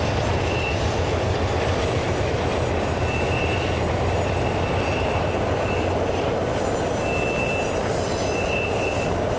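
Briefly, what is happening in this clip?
Amtrak passenger train with GE Genesis diesel locomotives passing on a curve.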